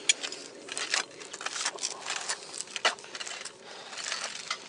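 Safety rope and harness gear being handled: a run of irregular small clicks and taps with rustling in between.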